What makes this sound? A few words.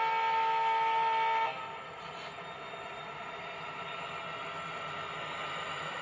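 model train horn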